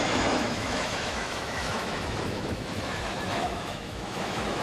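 Jet airliner landing: a steady rumbling rush of engine and air noise.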